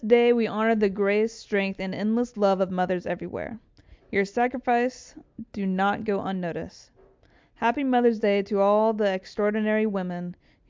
Speech > Solo speech
Formal Mother's Day Tribute – Elegant and Poetic
A formal and poetic Mother's Day voice-over, ideal for elegant tributes, professional projects, or heartfelt presentations. Script: "On this day, we honor the grace, strength, and endless love of mothers everywhere. Your sacrifices do not go unnoticed. Happy Mother’s Day to all the extraordinary women who make the world a better place."
CelebrateMoms, ElegantMessage, MothersDay, Poetic, TributeToMoms, VoiceOver